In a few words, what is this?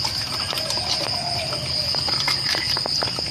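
rooster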